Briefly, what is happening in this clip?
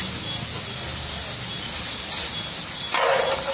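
Oil sizzling around paneer pieces shallow-frying in a pan, a steady hiss, with a few light clicks of a steel spoon against the pan as pieces are lifted out.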